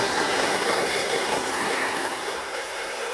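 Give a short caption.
Coffee beans rattling as they are poured from a bag into the plastic hopper of a Solis Scala Plus burr grinder.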